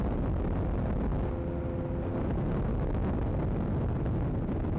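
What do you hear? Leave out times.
Bajaj Pulsar 200NS single-cylinder engine pulling steadily at cruising revs, recorded from the moving bike with heavy wind buffeting on the microphone.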